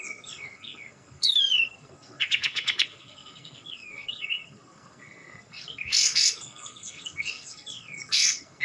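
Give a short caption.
Kapas tembak bulbul calling over and over.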